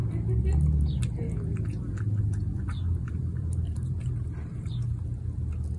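Cat eating wet food from a plate: a run of small, irregular wet clicks and smacks from its chewing, over a steady low rumble.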